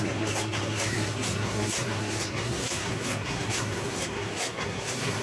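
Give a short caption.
Sneakered feet landing on a foam exercise mat in a quick, steady rhythm during jumping jacks, with a steady low electrical hum underneath.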